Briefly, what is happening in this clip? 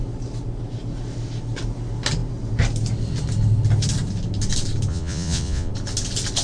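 Trading cards being handled and flicked through by hand, with the foil wrapper of a 2014 Panini Contenders pack crinkling and tearing in several hissy bursts, and scattered light clicks and taps of cards on the table.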